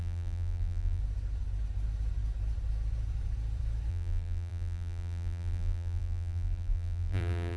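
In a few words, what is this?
car engine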